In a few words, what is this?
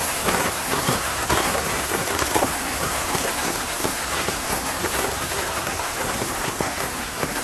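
rain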